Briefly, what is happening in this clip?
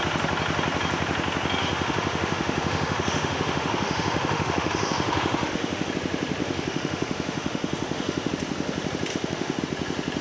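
Small petrol-engine portable water pump running steadily, with water pouring and trickling.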